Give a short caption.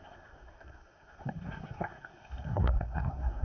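Scuba diver's regulator breathing heard underwater.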